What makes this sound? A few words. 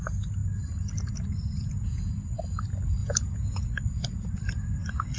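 monkey eating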